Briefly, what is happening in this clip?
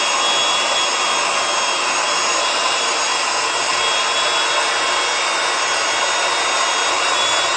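Handheld electric air pump running steadily, blowing air into a vinyl inflatable chair. The sound is an even rushing whir with thin high whines from the motor, and it does not change in level.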